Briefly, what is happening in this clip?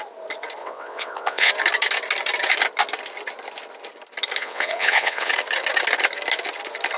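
Hand-tool woodworking on a dresser's drawer frame.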